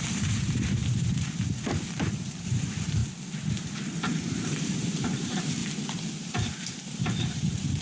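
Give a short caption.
Light clinks and scrapes of cutlery on dishes, scattered irregularly, over a fluctuating low rumble of wind on the microphone.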